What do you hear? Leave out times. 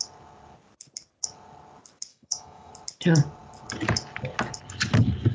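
Computer keyboard and mouse clicking: a scatter of light clicks.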